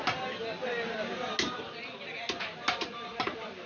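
Butcher's cleaver chopping goat meat and rib bone on a wooden log chopping block: about seven sharp chops at uneven intervals, two close together at the start and a quick cluster near the end, over background market chatter.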